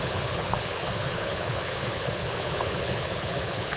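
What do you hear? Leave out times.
Steady outdoor background noise: an even hiss with a low rumble beneath it, and a few faint clicks.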